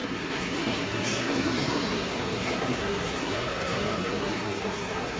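Avocado pitting machine running: a steady, dense mechanical clatter.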